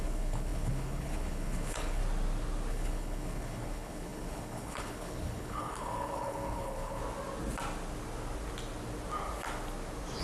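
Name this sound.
playing cards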